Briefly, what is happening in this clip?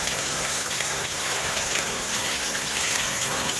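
Heavy rain falling steadily on a wet paved street and its puddles, an even hiss of rain.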